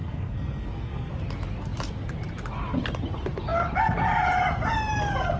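A rooster crowing once, about three and a half seconds in, a pitched call of about two seconds that falls at the end, with a few sharp clicks shortly before it.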